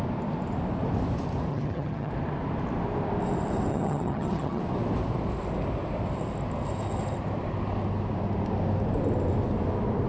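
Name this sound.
traffic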